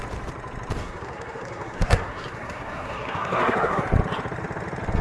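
Motorcycle engine ticking over at low revs with an even low putter, with a few sharp knocks and clicks over it.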